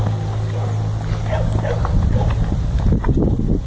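Hoofbeats of a Mangalarga Marchador colt gaiting in the marcha picada on a dirt arena: a run of soft, irregular thuds that grow louder in the second half. A steady low hum underlies the first half.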